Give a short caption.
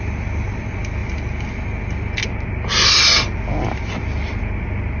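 A person exhaling a draw of vape vapour.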